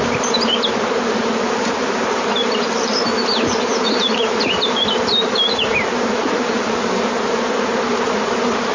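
A honey bee colony buzzing around an opened hive: a steady, even hum.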